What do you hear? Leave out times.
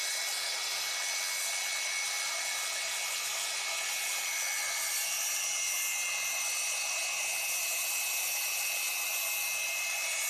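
Angle grinder with an abrasive cut-off disc, machine-fed by a CNC router, cutting into a metal vise. A steady, loud grinding with a high whine that wavers a little in pitch.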